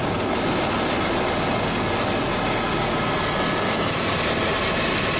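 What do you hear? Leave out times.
Helicopter engine and rotor noise heard from inside the cabin in flight, a loud steady drone.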